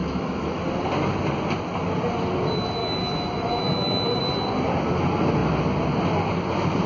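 Cabin noise inside a Scania K280 city bus on the move: its rear-mounted Scania DC09 five-cylinder diesel running under road noise, growing slightly louder partway through. A thin high whine sounds for about two seconds near the middle, with a few faint clicks.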